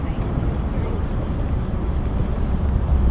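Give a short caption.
Wind buffeting the microphone, with tyre and ride noise from a moving e-bike, a steady low rumble.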